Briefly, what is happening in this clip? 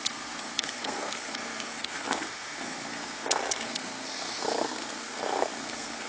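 Tabby-and-white kitten purring steadily as it falls asleep.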